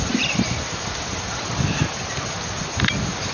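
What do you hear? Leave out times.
A steady, high-pitched chorus of insects trilling, over a low rumble.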